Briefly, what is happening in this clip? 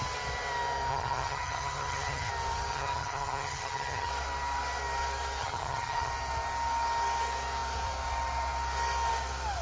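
A motor running with a steady high whine whose pitch wavers slightly.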